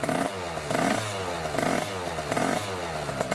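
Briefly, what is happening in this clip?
A TPR 86cc scooter engine running steadily at idle.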